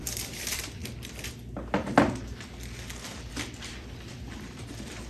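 Bible pages rustling and turning, faint and scattered, with a brief sharp sound about two seconds in, over a low room hum.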